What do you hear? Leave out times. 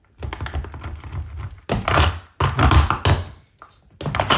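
Plastic toy car being crushed under stiletto heels on a hardwood floor: irregular thunks, creaks and clicking cracks as the plastic body gives way, with short quiet gaps between bouts of pressing.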